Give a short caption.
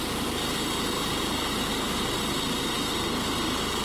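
Eurocopter EC135 T2+ helicopter running on the ground, its twin turboshaft engines giving a steady turbine whine over the rotor noise.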